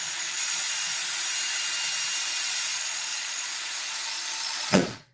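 Cordless drill/driver running steadily, driving a long screw through a metal table base's mounting plate into a hard maple tabletop. Near the end it gives a short, louder falling sweep and stops.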